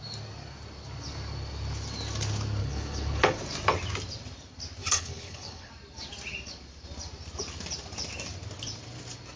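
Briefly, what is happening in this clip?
A spoon clinking and scraping against plates as food is served and eaten, with rustling handling noise.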